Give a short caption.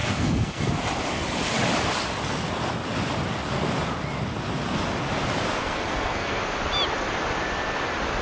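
Open-sea waves washing and splashing in uneven surges, with wind noise on the microphone.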